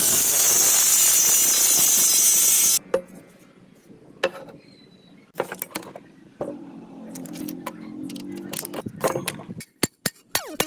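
Angle grinder grinding the rusty steel of an old bow, stopping abruptly about three seconds in. Then a few scattered light knocks from the metal bow being handled, and near the end a quick run of sharp hammer blows on the steel bow.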